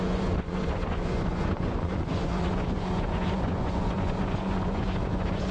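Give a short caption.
Sportbike engine running at highway cruising speed, heard from the rider's seat under heavy wind rush on the microphone.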